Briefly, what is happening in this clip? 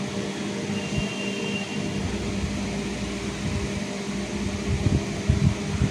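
A crayon drawn over paper in short strokes, tracing dotted lines.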